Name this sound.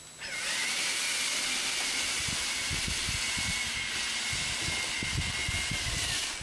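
motor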